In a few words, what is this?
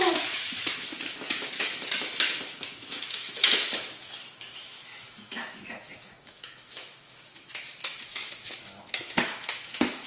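skunk claws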